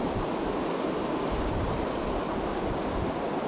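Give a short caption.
Mountain stream rushing over shallow boulder riffles, a steady, even wash of running water.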